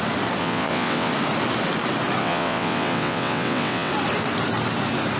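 Steady outdoor city background noise, an even hiss, with one short sharp click about half a second in.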